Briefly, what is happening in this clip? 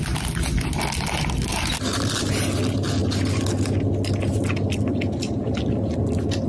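A person chewing a mouthful of food close to the microphone, with many small crunchy crackles.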